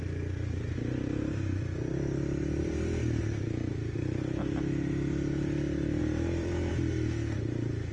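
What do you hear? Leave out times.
Quad (ATV) engine running while riding off-road, its note rising and falling with the throttle, with some clatter.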